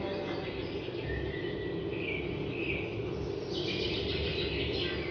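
Forest ambience with birds chirping, played from a nature video through a flat-panel display's built-in speakers. The bird chatter grows busier about three and a half seconds in.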